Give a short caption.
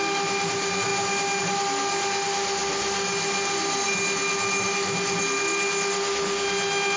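CNC router spindle running steadily with a two-flute ball end mill taking a fine contour pass in wood: a constant high-pitched whine over the hiss of the cut.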